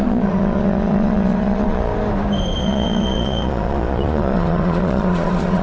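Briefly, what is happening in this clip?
Fiat two-litre twin-cam four-cylinder engine of a Lada VFTS rally prototype, heard onboard at full stage pace. It revs up through the gears.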